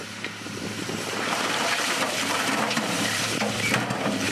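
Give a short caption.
A diesel tipper truck's engine is held at a steady raised speed to drive the hydraulic tipping ram as the bed lifts.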